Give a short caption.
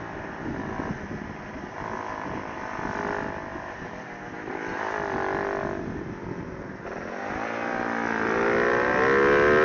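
Honda Sonic 125 motorcycle with a swapped-in 150cc engine, ridden hard.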